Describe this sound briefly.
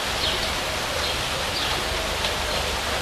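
Steady rain falling.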